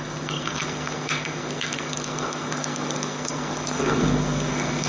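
A few faint light clicks and taps from locking pliers and a small steel part being handled on a steel bench, spaced about half a second to two seconds apart, over a steady low hum.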